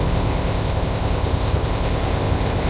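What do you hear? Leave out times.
The 779-cubic-inch Waukesha straight-six of a 1952 Oren fire truck idling loud and steady. It now keeps running on its own, the ignition fed from the generator.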